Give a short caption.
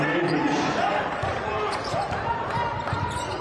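Basketball game in a large indoor arena: a ball bouncing on the hardwood court under the voices of players and crowd echoing in the hall.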